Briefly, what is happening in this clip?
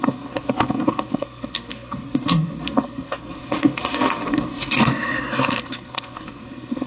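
Induction motor driving a burr coffee grinder runs with a steady hum.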